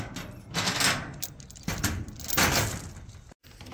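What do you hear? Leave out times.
A steel chain and padlock rattling and clinking as they are unlocked and pulled loose from a metal building's door.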